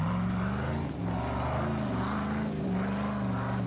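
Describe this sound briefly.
Rock buggy engine revving up and down in quick repeated blips as it crawls up a steep rock slope, the pitch rising and falling again and again without a break.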